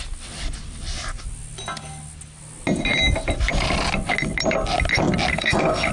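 Brass ramrod tamping wadding down the barrel of a black-powder signal cannon: rapid metallic clinking and scraping, quiet at first and becoming loud and continuous about two and a half seconds in.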